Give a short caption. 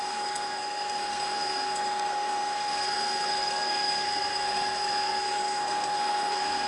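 Ward capstan lathe running at 1,260 rpm while drilling a workpiece under coolant: a steady machine whine over an even hiss, holding level throughout.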